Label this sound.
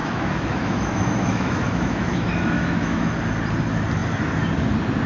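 tram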